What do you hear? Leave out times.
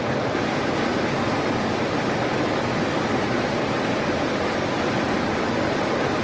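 River water rushing steadily over a low rock shelf in small rapids, an even, unchanging rush of flowing water.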